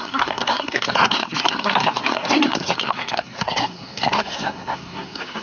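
A poodle lapping water from a handheld portable dog water bottle: a quick, irregular run of wet clicks and splashes that thins out about four and a half seconds in.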